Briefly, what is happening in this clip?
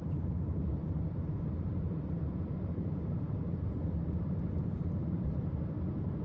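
Car driving: a steady low rumble of road and engine noise, with a few faint ticks.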